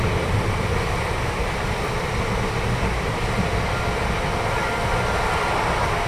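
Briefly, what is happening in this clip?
An Indian Railways passenger express coach running along the track, a steady rumble of wheels on rails with air rushing past, heard from the open side of the coach. A faint high tone comes and goes in the background.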